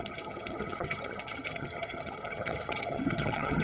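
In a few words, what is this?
scuba bubbles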